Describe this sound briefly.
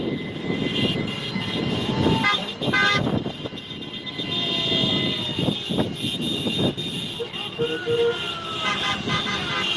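Car horns honking over and over in a slow-moving motorcade, with wind buffeting the microphone of the moving vehicle in repeated swells.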